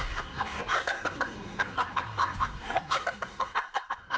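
Laughter in a rapid run of short, high-pitched bursts.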